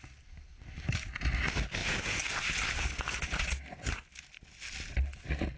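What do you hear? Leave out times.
Snow avalanche moving right around the microphone: a loud rushing hiss of sliding snow with crunches and sharp knocks as the slab breaks up, over a deep rumble.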